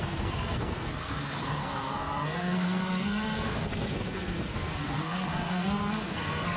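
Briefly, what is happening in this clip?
Racing kart engine heard onboard at full race pace.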